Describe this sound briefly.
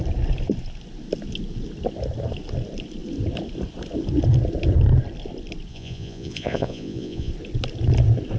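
Muffled underwater sound heard through an action camera's waterproof housing just below the surface: irregular low gurgling and sloshing of shallow water in uneven surges, with scattered faint clicks.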